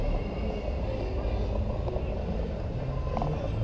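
Steady low rumble of wind and riding noise on a bicycle-mounted camera's microphone, with faint street background.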